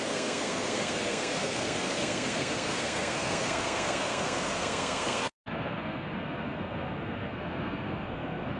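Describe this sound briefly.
Heavy ocean surf: big waves breaking and whitewash rushing up the sand, a steady, dense wash of noise.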